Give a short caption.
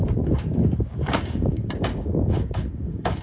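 Metal clicks and clacks from a Beta folding tool trolley as its handle frame is folded down.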